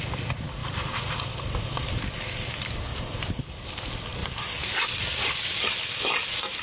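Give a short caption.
Diced aromatics sizzling in hot oil in a metal wok.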